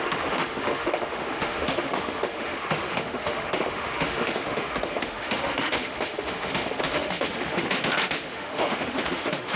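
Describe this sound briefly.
Excursion train rolling along jointed track, its wheels clattering steadily over the rail joints, heard from the rear of the train.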